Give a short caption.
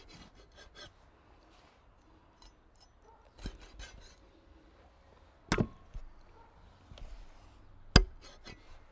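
Heavy cleaver chopping raw quail on a wooden chopping block.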